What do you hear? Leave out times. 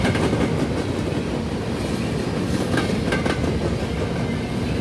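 Freight train of covered hopper cars rolling past, wheels clattering rhythmically over the rail joints.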